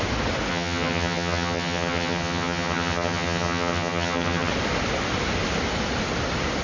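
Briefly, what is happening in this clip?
Stream rushing over rocks and small cascades in a narrow gorge: a loud, steady rush of water that never lets up.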